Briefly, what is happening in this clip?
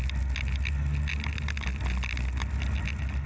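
Polaris snowmobile running at a steady pace, heard up close from the hood with a deep, even rumble and no marked revving.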